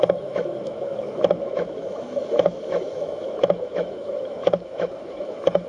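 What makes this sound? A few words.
boat motor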